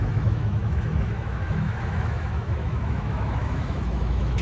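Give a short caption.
Road traffic: cars driving past close by in a steady stream, a continuous rumble of tyres and engines.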